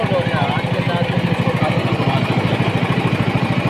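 Small gas-fuelled generator engine running steadily with a rapid, even beat, driving a soft-serve ice cream machine by belt.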